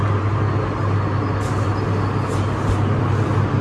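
Steady low background hum, with a few faint short rustles of silk sarees being handled.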